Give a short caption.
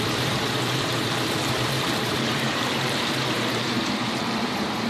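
Chicken deep-frying in hot oil in a cast-iron cauldron, a dense steady sizzle, with a low steady hum underneath.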